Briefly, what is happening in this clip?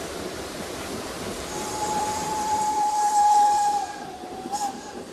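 Furka Steam Railway train running, with the steady rumble and clatter of the carriages heard from on board.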